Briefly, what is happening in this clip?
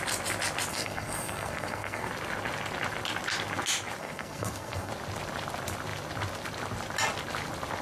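Chicken and vegetable curry simmering in a frying pan, a dense crackle of small bubbles popping and sizzling.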